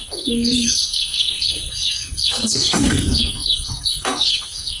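Birds chirping busily, many rapid, overlapping high notes with no break. A brief rush of noise comes about three seconds in and a sharp click a second later.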